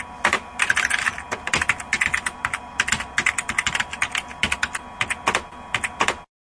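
Typing on a computer keyboard: quick, uneven key clicks that stop about six seconds in.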